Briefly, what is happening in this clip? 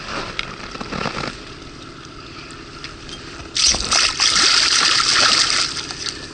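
A hooked lenok thrashing at the water's surface beside the boat, splashing.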